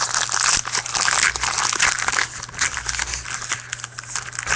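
Plastic wrapper of a baseball card pack being torn open and crinkled by hand, dense irregular crackling that thins out over the last couple of seconds.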